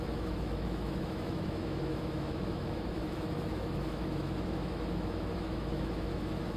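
Bomber aircraft engines running steadily, with a rush of air through the open bomb bay.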